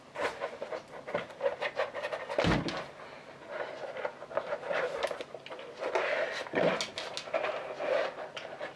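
Handling sounds from leatherworking at a bench: scattered light taps, scrapes and rustles of leather and tools, with one heavier knock about two seconds in.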